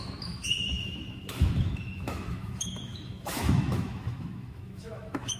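Doubles badminton rally: sharp racket hits on the shuttlecock a second or two apart, with short high squeaks of court shoes on the wooden floor, echoing in a large hall.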